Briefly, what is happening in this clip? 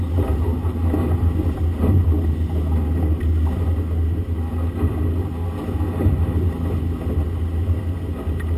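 Outboard motor running steadily under way.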